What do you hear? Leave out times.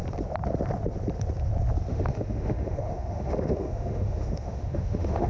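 Dishwasher spray arms jetting water over the dishes and onto the GoPro's housing during the wash cycle, heard from inside the tub: a steady, muffled rushing and spattering over a low rumble, with many small ticks of drops striking.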